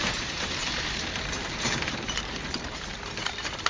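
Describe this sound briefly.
Loud, dense rumbling roar that sets in suddenly and slowly fades, with scattered sharp clicks running through it.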